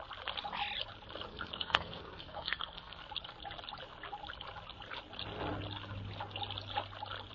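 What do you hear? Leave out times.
Water trickling and splashing steadily, with many small irregular drips and clicks.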